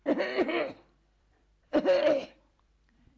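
An elderly woman clearing her throat twice: two short, rough bursts about a second and a half apart.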